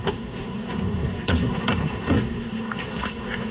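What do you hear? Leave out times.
Sharp knocks on the aluminum johnboat's hull, about six spread out, as bait is handled and put on the trotline hooks. A steady low hum runs underneath.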